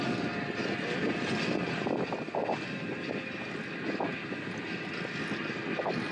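Boat engine running steadily at idle, with wind and water noise and a few short knocks.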